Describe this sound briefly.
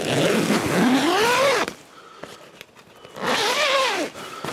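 Tent door zipper pulled in two long strokes.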